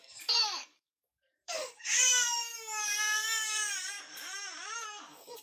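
A baby crying: a few short cries, a brief dead-silent gap about a second in, then one long wail of about two seconds followed by several shorter cries.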